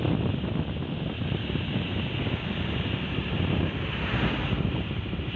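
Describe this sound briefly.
Loud, steady wind rushing over the microphone in a moving vehicle, with road noise underneath.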